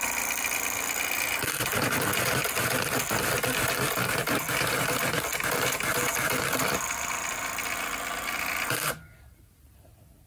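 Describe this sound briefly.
Fortec four-colour plotting typewriter's pen-plotter mechanism drawing text.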